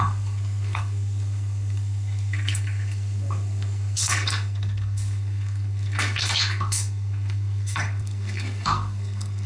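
Hand-lever central lubrication pump on a Schaublin 22 milling machine being pulled, pumping oil through a newly fitted hose. It gives scattered clicks and short squishy, wet sounds, over a steady low hum.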